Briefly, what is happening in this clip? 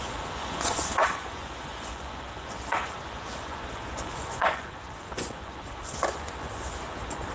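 Two long wooden staffs clacking together in a paired staff drill.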